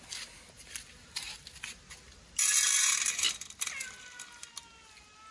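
Animal vocalizing: a loud, harsh, noisy sound lasting about a second, about two and a half seconds in, followed by a drawn-out whining call of about two seconds that falls slightly in pitch. Faint scattered taps and clicks around it.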